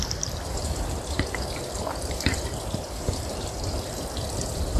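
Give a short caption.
Small woodland stream running over rocks, a steady trickling and splashing of water.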